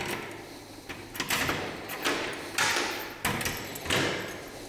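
Door opened by its metal lever handle: several sharp clicks and knocks from the handle and latch, each ringing briefly, about half a second apart.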